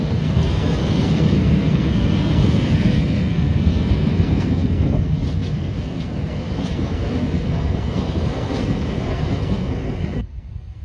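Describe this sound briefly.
Freight train of open box wagons running past at speed: the steady noise of steel wheels on rail.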